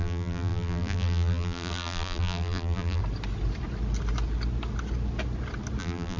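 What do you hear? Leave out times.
Paper and packaging rustling.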